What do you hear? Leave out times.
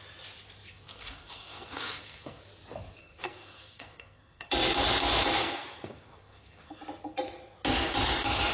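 Loud metal clanks and knocks as a 1950s AEC bus engine's connecting rod is worked at a bench vise to get the old big-end bearing shells out. There are four hard, ringing strikes with lighter rattling and clinking between them.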